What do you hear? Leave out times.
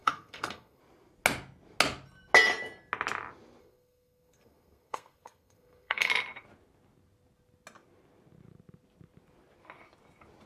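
Hand hammer striking a hot wrought-iron hammer head on a steel anvil: a few scattered blows, a pause.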